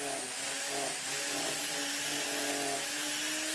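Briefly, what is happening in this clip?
Electric angle grinder with a sanding disc running continuously, sanding ipil wood. Its whine wavers in pitch as the disc is pressed into and eased off the wood.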